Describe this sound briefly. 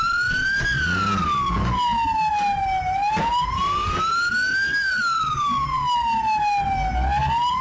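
Siren wailing loudly.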